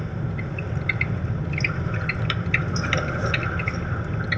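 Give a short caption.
Road noise inside a moving car on a wet lane: a steady low engine and tyre rumble, with frequent irregular light clicks and ticks over it.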